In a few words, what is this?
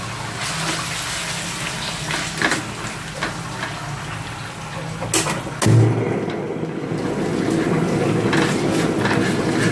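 frying food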